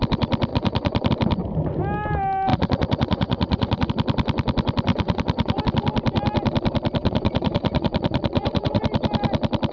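Paintball markers firing rapidly in a long string of evenly spaced shots, about ten a second, with a short break in the firing about one and a half seconds in.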